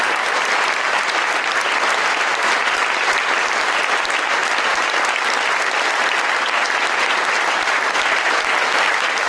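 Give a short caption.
A large audience applauding, a steady, dense clapping that does not let up.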